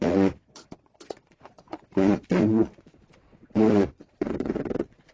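Handheld tile vibrator buzzing in short bursts of a third of a second or so, mostly in pairs, pressed on a large ceramic floor tile to bed it into the adhesive; a rougher, longer buzz comes near the end, with small clicks and knocks in between.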